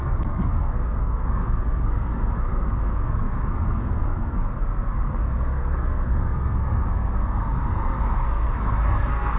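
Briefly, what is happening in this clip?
Car driving steadily at highway speed: a constant low rumble of tyres on the road and the running engine, with no change in pace.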